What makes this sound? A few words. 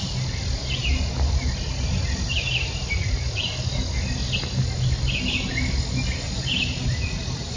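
animal call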